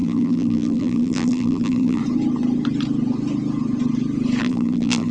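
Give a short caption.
A steady low hum throughout, with scattered light clicks and scrapes as a soft pandan crepe is folded and rolled around its filling on a plate and the roll is set down on a plastic tray.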